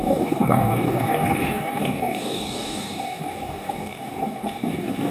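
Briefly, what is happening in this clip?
Scuba diver breathing through a regulator underwater.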